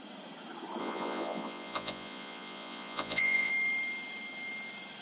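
Sharp clicks, one about two seconds in and a quick double click a second later, then a single bright bell ding that rings out and fades over about two seconds.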